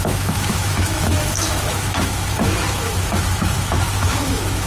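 Blended spice paste of shallots, garlic and dried shrimp sizzling in hot oil in a nonstick frying pan, stirred with a spatula that clicks against the pan about twice a second.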